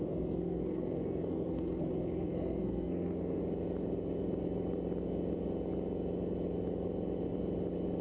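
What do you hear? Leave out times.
Hughes light helicopter's piston engine and rotor running steadily, a constant engine hum over a fast low beat from the blades.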